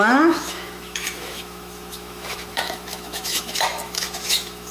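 Filled glass pint canning jars with metal lids and screw bands being picked up and handled, giving a few sharp separate clinks and knocks, the loudest near the end.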